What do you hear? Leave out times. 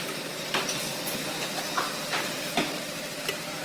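Two-cavity automatic PET bottle blow moulding machine running.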